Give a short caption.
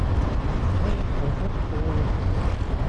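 Steady rumble of a motor scooter ride picked up by a helmet-mounted microphone with a fur windscreen: wind, engine and tyre noise blended together.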